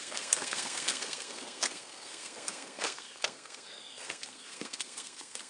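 Footsteps crunching through dry leaf litter and snapping twigs in forest undergrowth, in irregular crackles and sharp snaps. A bird repeats a short falling whistle about every three seconds.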